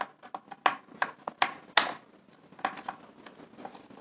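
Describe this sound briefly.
Small screwdriver and a stiff wire working against the brass terminal screws of a modular two-way switch: irregular light clicks and scrapes as the wire is pushed into the terminal and the screw is turned down on it.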